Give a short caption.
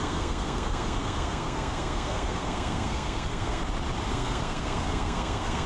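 Heavy surf breaking and washing over a rocky shore in a steady roar, with wind rumbling on the microphone.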